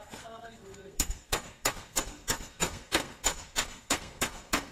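Hammer blows on car body sheet metal, about three a second, starting about a second in, each with a short metallic ring: panel beating to knock out dents.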